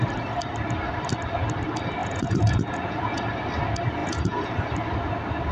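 Steady rumble and rattle of a moving vehicle heard from inside, with small ticks throughout and a short cluster of louder knocks about two seconds in.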